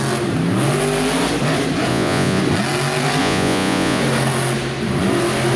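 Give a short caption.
Monster truck's supercharged V8 engine revving hard, its pitch repeatedly rising and falling.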